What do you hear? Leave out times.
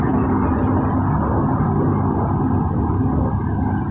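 Steady hum of road traffic, with a continuous low drone and no distinct events.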